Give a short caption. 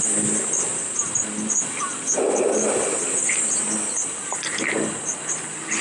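Steady high-pitched chorus of insects buzzing in the summer vegetation.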